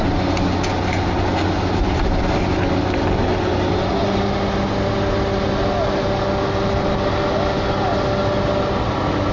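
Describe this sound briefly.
Engine of heavy construction machinery running at a steady speed, with a few faint knocks over it.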